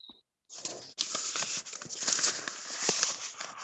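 Rustling, crackling noise picked up by a participant's microphone on a video call, starting about half a second in, with small clicks in it.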